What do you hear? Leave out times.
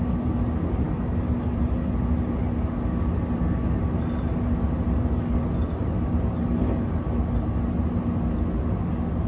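JR West 221 series electric train running steadily at speed: a continuous rumble with a steady hum held throughout.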